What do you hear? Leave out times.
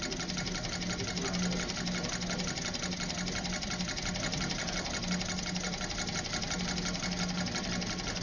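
Stirling engine running steadily at speed, driving a carbon-fibre-bladed fan: a fast, even mechanical clatter with the whir of the spinning blades and a steady low hum.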